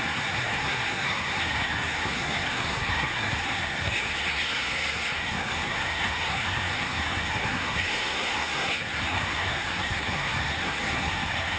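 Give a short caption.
Steady, loud rush of freefall wind buffeting an action camera's microphone during a wingsuit flight.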